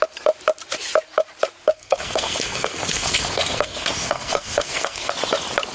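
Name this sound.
clicking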